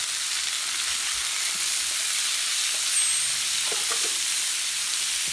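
Prawns, green peas and onion sizzling steadily in hot oil in a wide, shallow metal pan, stirred with a wooden spatula.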